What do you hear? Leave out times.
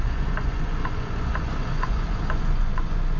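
Heavy truck's diesel engine running, heard from inside the cab as a steady low rumble, with a regular light ticking over it.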